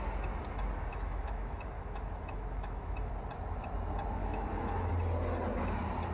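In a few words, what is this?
car idling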